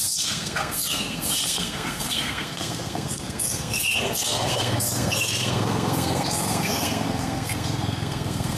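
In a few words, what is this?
animal calls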